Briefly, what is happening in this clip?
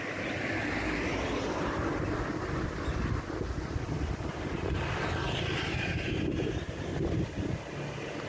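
Motor scooters and other road traffic passing one after another, each engine swelling and fading away over a steady low rumble.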